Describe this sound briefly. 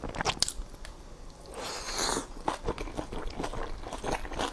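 Close-miked eating of large pan-fried buns: steady chewing with frequent bites and crisp crunches of the browned dough.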